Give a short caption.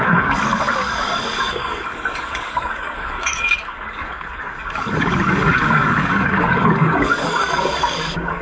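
Scuba diver breathing on a regulator underwater, several breaths in a row: a hiss through the regulator on each inhale.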